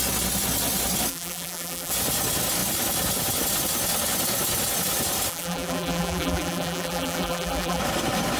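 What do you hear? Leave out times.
1923 Minneapolis steam traction engine running steadily on the belt, driving a threshing machine through oats.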